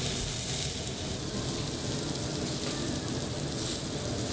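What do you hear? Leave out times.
Skewered meat sizzling over a charcoal grill, fat crackling and popping, over a steady low rumble.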